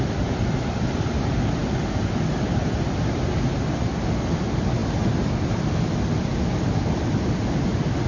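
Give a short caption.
Small waterfall on a fast mountain stream pouring over boulders into a pool: a loud, steady rush of falling and churning water.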